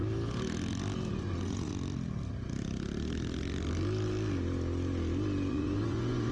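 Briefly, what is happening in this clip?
Kawasaki KLX pit bike's small four-stroke single-cylinder engine being ridden hard, revving up and down through the corners.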